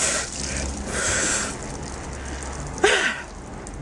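A man gasping and hissing sharp breaths from the shock of ice-cold water just poured over his head, with the water splattering off him, then a short voiced cry about three seconds in.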